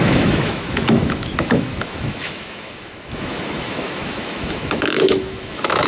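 Wind and waves washing over a rocky shore, then a few sharp clicks and two short loud rasps as a tie-down strap is pulled and cinched tight over a rod-holder tube on a ute's roof rack.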